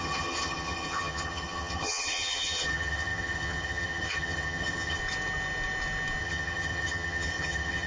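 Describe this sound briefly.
Underwater pool ambience heard through a submerged camera.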